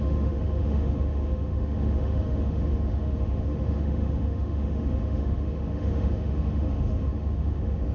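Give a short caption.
Steady cabin noise of an Airbus A319 in flight, heard from a seat over the wing: a deep, even engine drone and airflow rumble with several steady whining tones on top.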